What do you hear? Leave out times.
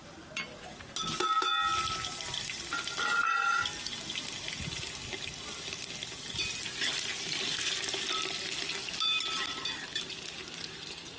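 Hot oil with bay leaves and cumin seeds sizzling in an aluminium pot, with a few ringing clinks of a metal ladle against the pot.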